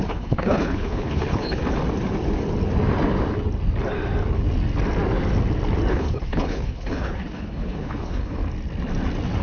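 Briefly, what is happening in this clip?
Mountain bike rolling fast down a dirt and gravel trail: wind rushing over the microphone, tyres on loose dirt, and the bike clattering with sharp knocks over bumps.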